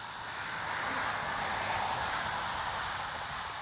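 A road vehicle passing by, its tyre and engine noise swelling to a peak about one and a half seconds in and then fading away.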